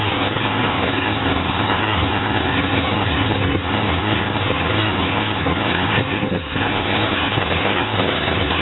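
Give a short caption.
Kohler 6.5 HP single-cylinder petrol engine on a concrete kerbing machine running steadily under load as it extrudes a concrete kerb, with a few short knocks along the way.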